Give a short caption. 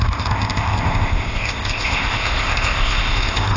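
Steady low rumble and hiss of a boat under way at sea.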